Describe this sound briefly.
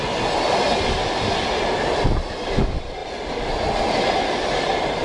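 ChS2T six-axle DC electric locomotive hauling a passenger train past at speed.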